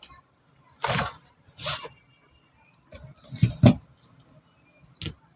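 Clear plastic blister packaging and cardboard backing being handled as a toy monster truck is taken out: about five short crinkles and knocks, spread over a few seconds with quiet between.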